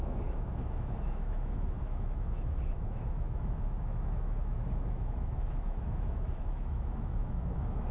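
Steady road and wind noise inside a car moving at highway speed, heavy in the low end and unchanging.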